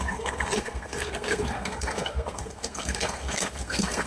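Wild cavies (preás) nibbling and chewing leafy greens: faint, irregular crisp clicks and rustles, the loudest about three and a half seconds in.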